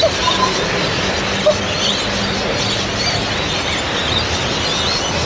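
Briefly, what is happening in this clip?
Many small birds chirping and twittering over a steady hum of street noise.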